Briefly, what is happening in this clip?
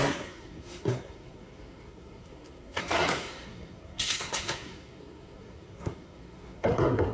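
Metal burner grates of a gas range clattering as they are set down and fitted into place.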